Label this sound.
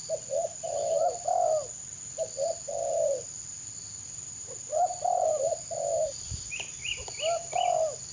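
dove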